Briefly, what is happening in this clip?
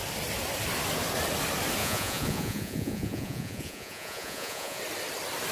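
Small sea waves lapping and breaking on a sandy shore, rising and falling in slow swells, with wind rumbling on the microphone.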